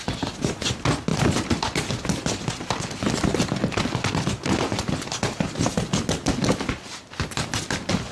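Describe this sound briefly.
Rapid, irregular hand strikes on a freestanding mannequin training dummy with padded vinyl arms.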